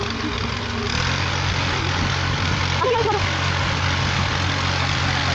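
Farm tractor engine running steadily under load as it pulls a heavily loaded trolley, its hum growing stronger about half a second in. A short wavering call is heard about two and a half seconds in.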